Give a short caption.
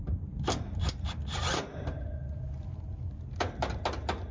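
Metal clicks, rattles and knocks as a strip of perforated band iron is handled and screwed onto the sheet-metal cabinet of an AC condenser with a cordless driver.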